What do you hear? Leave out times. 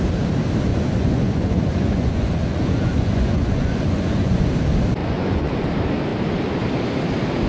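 Choppy ocean surf breaking and washing up the beach in a steady wash of noise, with wind buffeting the microphone in a low rumble.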